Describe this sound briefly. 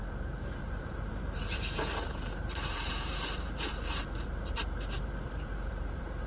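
Sipping a drink through a straw.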